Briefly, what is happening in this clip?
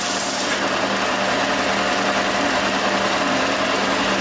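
Peugeot benchtop belt sander running steadily.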